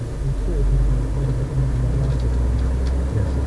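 Steady low rumble of a vehicle's engine and tyres on the road while driving, heard from inside the cab.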